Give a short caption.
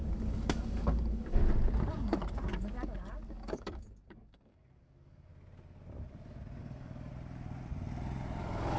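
Land Rover Discovery II's V8 running at a slow crawl, heard from inside the cab, with frequent knocks and rattles from the body and suspension over the rough trail.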